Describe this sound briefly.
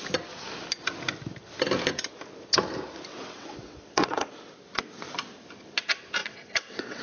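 Spanners working the alternator's mounting bolts to loosen the alternator and slacken the V-belt: irregular metallic clicks and clinks of the hand tools on the bolts.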